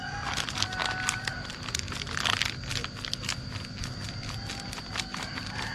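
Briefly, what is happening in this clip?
Plastic bag of wheat flour crinkling as it is handled and tipped to pour flour into a plastic tray, a string of small irregular crackles.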